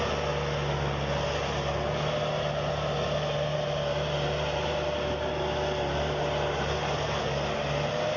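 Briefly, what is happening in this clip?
2003 Bobcat S220 skid steer loader's diesel engine running steadily as the machine drives and turns, with a steady whine over the engine.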